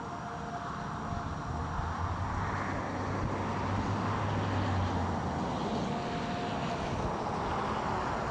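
Steady outdoor rushing of wind and traffic, with a low vehicle hum that swells about half a second in and fades out a little past halfway.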